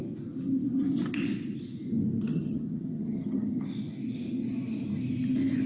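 Steady low room hum with a few faint clicks about a second in and again near two and a half seconds, as glass test tubes are handled in a rack.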